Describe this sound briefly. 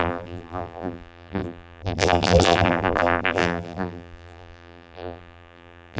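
Table football being played: sharp knocks and clacks of the ball struck by the figures and of the rods being worked, coming in flurries.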